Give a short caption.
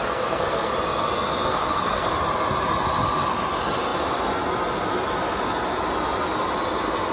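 Steady in-flight cabin noise of a Boeing 747-400, an even rush of air and airframe noise heard inside the aircraft's lavatory.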